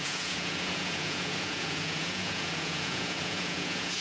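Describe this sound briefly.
Steady hiss of background noise.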